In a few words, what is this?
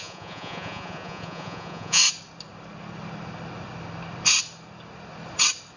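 spray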